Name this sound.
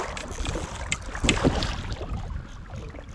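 fish splashing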